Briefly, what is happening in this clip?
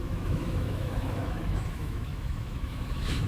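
Heavy diesel earthmoving equipment working, a steady low rumble.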